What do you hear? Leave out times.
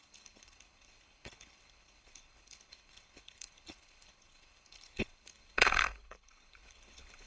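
Underwater sound picked up by an action camera in its housing on a speargun.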